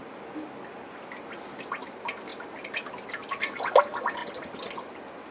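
Canola oil glugging and dripping as it is poured from a bottle into a pot, in irregular short gurgles and clicks that are thickest about three and a half seconds in.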